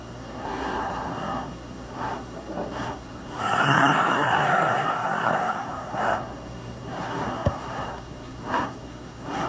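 A man's slow, deep breaths, heard as long breathy swells of about two and a half seconds each, with fainter short breaths between them: the paced breathing of a qigong stretch. A faint click about seven and a half seconds in.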